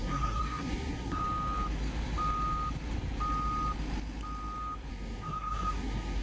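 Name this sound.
motor grader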